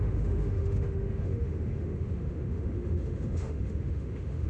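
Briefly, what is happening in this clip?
Car interior while driving: steady low engine and road rumble, with a faint engine note that drifts slowly up and down in pitch.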